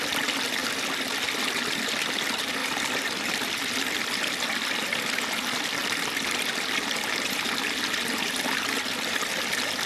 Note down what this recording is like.
Der Klang eines kleinen Bachs, der parallel zu dem früheren Schienenweg liegt, der nun zu einem asphaltierten Fahrradweg umgenutzt wurde. Das Wasser des Bachs stammt aus dem Ablauf des nahe liegenden ehemaligen Eisenbahntunnels. The sound of a small stream flowing parallel to the former railway tracks, that are now asphalted and used as a bicycle trail. The water of the stream exits from an former railway tunnel nearby.